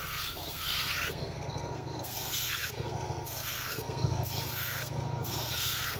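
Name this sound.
airbrush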